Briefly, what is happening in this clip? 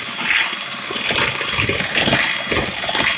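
Electric hand mixer running, its beaters whipping stiff buttercream in a bowl: a steady motor hiss with scattered clicks.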